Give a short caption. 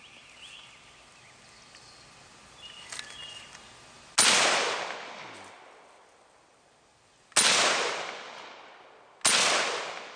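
Auto Ordnance M1 Carbine firing .30 Carbine rounds: seven single shots.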